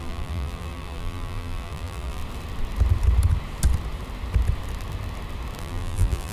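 Computer keyboard typing: a few scattered key clicks and low thumps over a steady background hiss, the sharpest click just before the middle.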